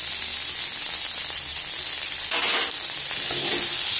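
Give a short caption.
Cut okra sizzling as it fries in a steel pan, with a metal spatula scraping and knocking against the pan as it is stirred.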